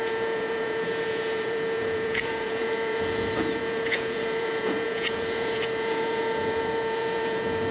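A steady machine hum runs throughout. A few short, sharp clicks come from a hoof knife paring the sharp edges of horn off a cow's claw.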